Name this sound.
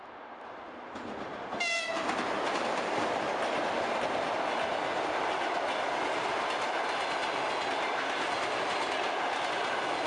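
passenger train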